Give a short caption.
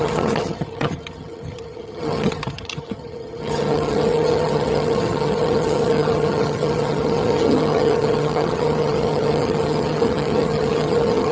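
Pro Spot pulsed MIG welder arc running in double pulse mode: a steady frying buzz with a constant mid-pitched hum.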